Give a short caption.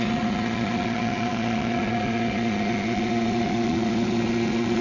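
An engine running at a steady speed: an even hum with several fixed tones that never change in pitch.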